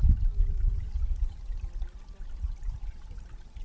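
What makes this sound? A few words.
cleaver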